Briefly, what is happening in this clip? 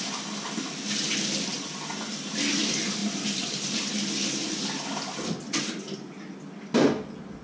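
Kitchen tap running into a sink while things are rinsed.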